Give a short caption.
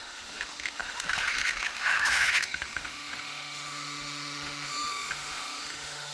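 Kawasaki KLR dual-sport motorcycle's single-cylinder engine running steadily.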